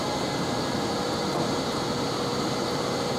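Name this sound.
machinery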